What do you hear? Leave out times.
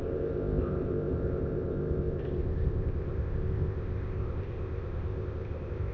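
A boat's engine running steadily, a low, even rumble with a hum through it.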